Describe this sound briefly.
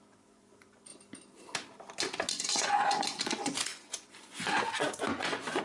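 Handling and packing noise: a plastic globe lamp, its cord and cardboard box being picked up and put away.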